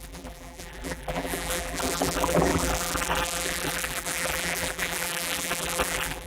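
Crinkly plastic packaging around a stroller rain cover rustling and crackling as it is handled and unwrapped, starting about two seconds in and stopping shortly before the end.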